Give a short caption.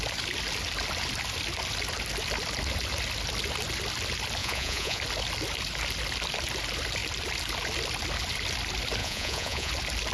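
Steady rush of flowing water: an even hiss that does not change.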